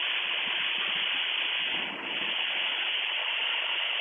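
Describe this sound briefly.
Steady in-flight cabin noise of a Piper Comanche 250 in descent.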